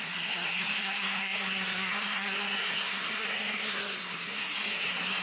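Several racing karts' two-stroke engines running at high revs together, their overlapping pitches rising and falling as the karts pass through the corners.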